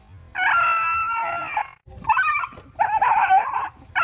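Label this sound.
dog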